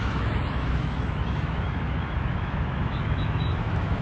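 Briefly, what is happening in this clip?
Steady road traffic noise from cars and motorcycles passing on a multi-lane road, a continuous rumble with no sudden events.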